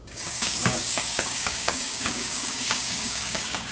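Dry barbecue rub shaken from a shaker over a brisket: a steady gritty hiss of granules with small irregular ticks, about three or four a second. It starts just after the beginning and stops shortly before the end.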